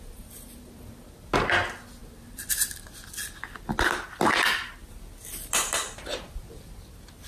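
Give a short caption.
Glitter and sequins being tipped and shaken out of small plastic pots onto slime in a glass tray: a string of short crackly rustles and taps with brief quiet gaps between them.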